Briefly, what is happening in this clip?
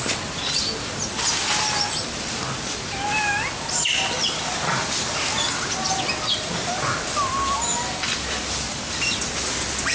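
Many short bird chirps and whistles at varied pitches, scattered and overlapping throughout, over a faint outdoor hiss.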